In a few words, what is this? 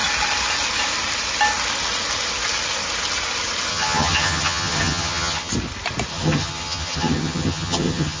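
frying pan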